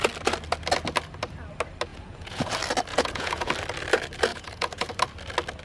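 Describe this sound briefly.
Rope swing creaking and cracking as it swings, its ropes working against the bamboo frame.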